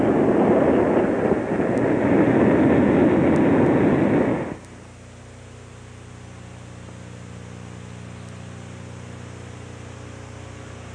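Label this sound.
train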